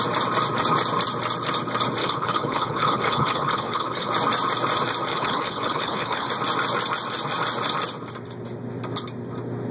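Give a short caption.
1912 New Home Midget hand-crank sewing machine with a bullet shuttle, stitching through fabric as it is cranked by hand: a quick, even mechanical clatter.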